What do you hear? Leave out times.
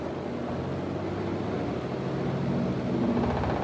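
Twin-tub portable washer's spin dryer: a click as the lid shuts.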